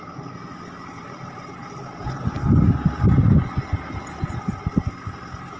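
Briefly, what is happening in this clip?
Steady low background hum with faint high whines.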